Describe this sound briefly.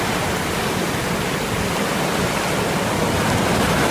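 Ocean surf breaking and washing up a shallow sandy shore.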